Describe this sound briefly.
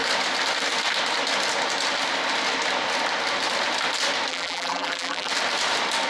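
Plastic vacuum-bagging film crackling and crinkling in irregular sharp clicks as it is pressed and smoothed down by hand over a foam-core elevator layup, over a steady hiss.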